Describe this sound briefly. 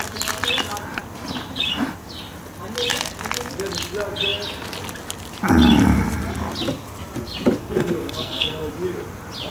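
Small birds chirping over and over, with soft clicks and rustles of potting soil and a plastic seedling tray being handled.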